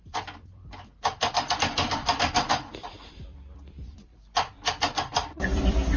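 A cat's paws batting at the hanging pendulum of a wall clock, setting off runs of quick clicking taps, about eight a second. A long run starts about a second in and a shorter one about four seconds in.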